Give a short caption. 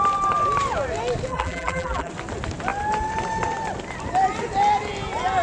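A pack of road-race runners streaming past on pavement, their footfalls mixed with spectators' shouting and cheering. A long steady horn tone.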